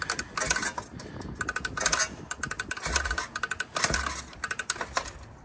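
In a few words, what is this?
motorcycle kickstart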